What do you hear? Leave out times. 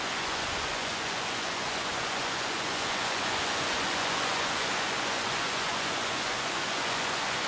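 Heavy rain pouring steadily onto palm fronds and garden foliage, an even, unbroken hiss.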